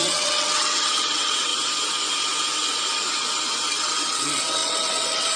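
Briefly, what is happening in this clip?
Usha Spin Pro 500 W mixer grinder's motor running with no jar fitted, a steady high-speed whine over a rushing noise.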